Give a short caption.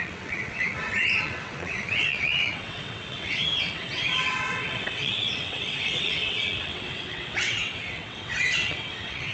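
Small caged birds in a zoo aviary chirping and twittering, with many short, high calls, some trilled, throughout, over a steady low hiss.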